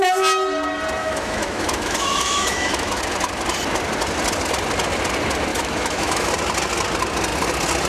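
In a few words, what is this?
train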